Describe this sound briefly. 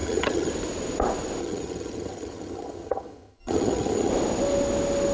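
Steady low hiss of background noise broken by a few sharp clicks.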